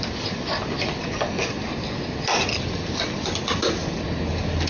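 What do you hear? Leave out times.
Scattered light clicks and taps of small cosmetic bottles and packages being handled and set down.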